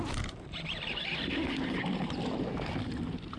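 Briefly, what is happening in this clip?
A small hooked fish splashing at the surface as it is reeled in and swung out of the water on a rod.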